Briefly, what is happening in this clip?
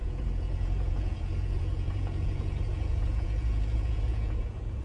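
Mitsubishi L200 pickup rumbling steadily as it drives along a wet dirt road, heard from inside the cab.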